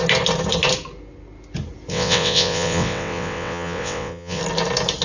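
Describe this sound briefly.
Water from a pull-down kitchen faucet running into a stainless steel sink, in bursts.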